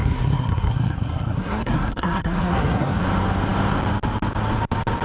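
Yamaha XSR900's three-cylinder engine running as the motorcycle pulls away and gets under way, its note settling into a steady pitch about two seconds in, with wind and road noise.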